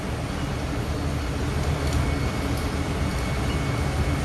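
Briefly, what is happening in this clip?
Oxy-acetylene torch flame burning steadily as it heats an electric motor's rotor shaft, over a steady low machinery rumble.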